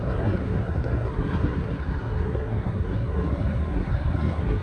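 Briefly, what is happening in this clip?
Yamaha SMAX scooter's single-cylinder engine running while riding, under heavy wind noise on the microphone.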